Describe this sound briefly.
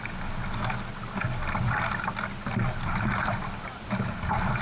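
Water splashing and lapping against the hull of a narrow racing boat as it moves along, coming in uneven surges.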